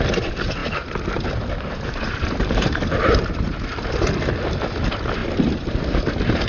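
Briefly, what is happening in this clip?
Mountain bike riding fast down a rough dirt and rock singletrack: tyres crunching over stones and roots, with the bike rattling and knocking over the bumps and wind rumbling on the microphone.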